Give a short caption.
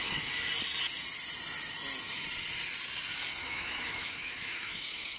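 Steel hedge-shear blade being ground on a spinning grinding wheel to sharpen its edge.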